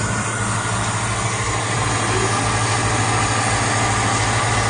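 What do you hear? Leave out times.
Single-serve coffee maker brewing into a ceramic mug: a steady pump hum under hot water streaming and gurgling into the cup.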